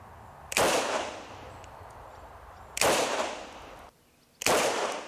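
Smith & Wesson Model 325 Thunder Ranch .45 ACP revolver fired four times in single action, the shots about one and a half to two seconds apart. Each shot is a sharp report followed by about a second of echo dying away.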